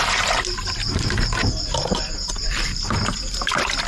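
Water sloshing and splashing as cut raw fish pieces are washed by hand in a plastic basin. A rushing splash fades about half a second in, followed by scattered light knocks and splashes. A steady high insect trill runs underneath.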